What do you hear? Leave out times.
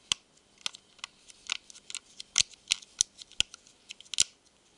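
Plastic snap-on rear battery cover of a Samsung Galaxy Note 2 being pressed on around its edges, its clips snapping into place as many sharp clicks.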